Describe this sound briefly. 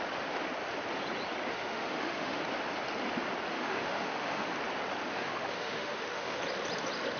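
Steady rush of flowing river water, with a few faint high chirps now and then.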